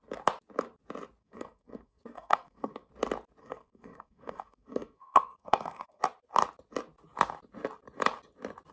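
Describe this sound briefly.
A person chewing chunks of chalk with the mouth close to the microphone: a steady, rapid run of dry crunches that goes on without a break.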